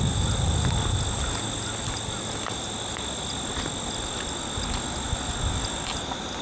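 Insects singing in two steady high-pitched tones, the higher one stopping about six seconds in. A low rumble dies down after about a second and a half, and two faint clicks come about half a second apart near three seconds in.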